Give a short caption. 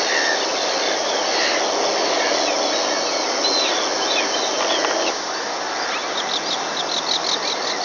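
Common terns calling at their nesting colony: many short, high calls over a steady hiss.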